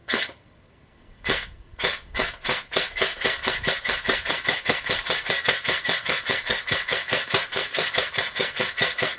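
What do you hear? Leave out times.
Airsoft HK416 rifle firing single shots in semi-auto, played back sped up: a few separate shots.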